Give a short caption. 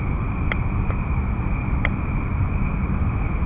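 A few faint clicks of a lighter being struck to light a cigar, over a steady low rumble of background noise and a thin steady high tone.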